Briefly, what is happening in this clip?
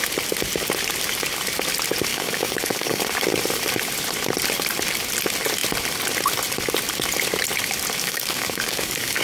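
Steady rain, its many separate drops heard as irregular sharp ticks over a continuous hiss.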